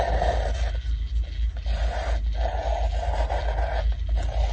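Pencil scratching over canvas in several short strokes with brief pauses between them, going over traced lines to darken them.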